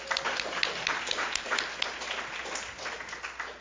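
Audience applauding, with sharp, distinct claps close by in the first two seconds, thinning and dying away near the end.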